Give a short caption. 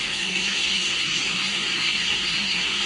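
Saddle-tank steam locomotive standing with steam escaping in a loud, steady hiss.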